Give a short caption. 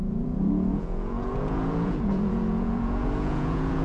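Lexus LC 500's 5.0-litre V8 accelerating hard, revs climbing and dropping back at each of about three quick upshifts of its 10-speed automatic.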